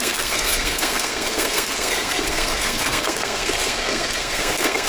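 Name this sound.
grater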